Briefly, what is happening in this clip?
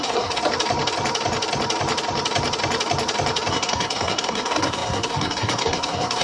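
Computerized sewing machine stitching a one-step automatic buttonhole: a steady motor whir with a rapid, even rattle of the needle.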